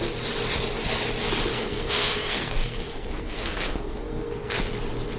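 Thin plastic bags being handled, giving soft, irregular rustling and crinkling.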